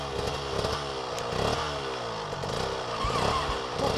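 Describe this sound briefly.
Off-road motorcycle engine running hard, its pitch wavering as the throttle works through deep sand.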